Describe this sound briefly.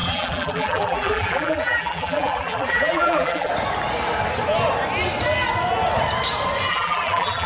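A basketball bouncing on a hardwood gym floor during play, with indistinct voices of players and spectators throughout, echoing in a large gym.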